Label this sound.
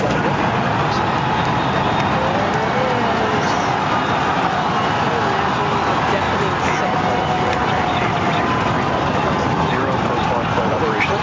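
rocket engine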